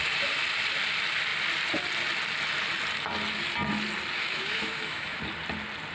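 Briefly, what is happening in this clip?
Stir-fry sizzling steadily in a hot wok with a little water just added.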